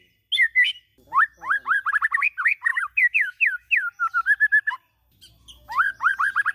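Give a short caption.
Male white-rumped shama (murai batu) singing: bursts of rapid whistled notes and quick downward sweeps.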